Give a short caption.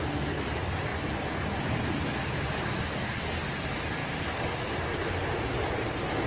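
Model trains running past on the layout's track: a steady rumble of wheels on rail with electric motor hum.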